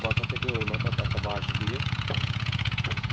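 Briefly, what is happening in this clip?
An engine running steadily at a constant speed, a low even hum with a hiss over it, with no change in speed.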